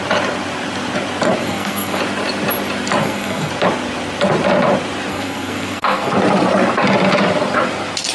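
Steel pipe clamps being loosened and taken off a glued-up pine board panel: irregular clicks, clanks and rattles of the clamp jaws and pipes, coming thick and fast in the last few seconds.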